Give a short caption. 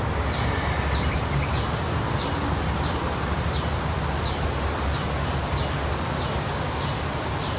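Outdoor ambience.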